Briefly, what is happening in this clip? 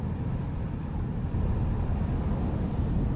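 Steady low rumble of wind buffeting the microphone, over the continuous wash of sea surf on coastal rocks.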